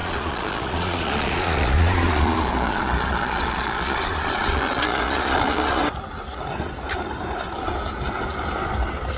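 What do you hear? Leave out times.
Toy push lawn mower rolling over pavement, its plastic wheels and body rattling and scraping steadily.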